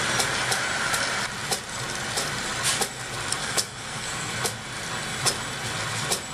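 Rostock Mini delta 3D printer printing: steady whirring of its motors and fan, with irregular sharp clicks every half second or so as the print head moves.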